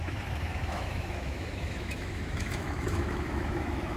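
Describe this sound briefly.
Street traffic: a steady low rumble of cars driving past.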